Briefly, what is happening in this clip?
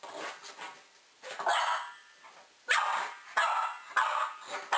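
Boston Terrier puppy barking at an exercise ball.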